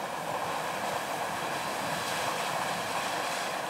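Lone Star Geyser erupting: a steady rushing hiss of steam and water jetting from its sinter cone.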